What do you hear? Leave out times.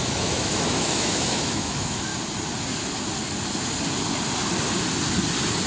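Ocean surf breaking and washing up a sandy beach: a steady rushing of waves and foam.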